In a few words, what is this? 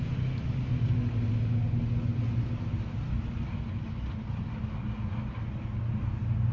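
engine hum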